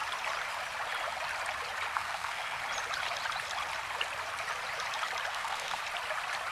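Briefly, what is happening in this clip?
Shallow stream running over stones, a steady rush of water.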